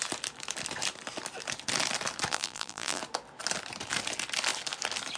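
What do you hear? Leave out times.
Foil blind-box bag crinkling and crackling as hands squeeze and work it open, in long continuous stretches with louder bursts.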